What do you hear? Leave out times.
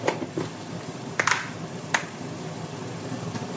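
Chopped onion, tomato and green chilli sizzling in oil in a nonstick frying pan: a steady hiss.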